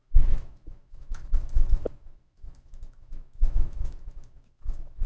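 Typing on a computer keyboard: several quick bursts of keystrokes separated by short pauses, as a line of code is entered.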